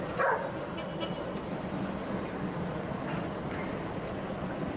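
A dog barks once, loudly, about half a second in, over steady city street and traffic noise; fainter barks follow later.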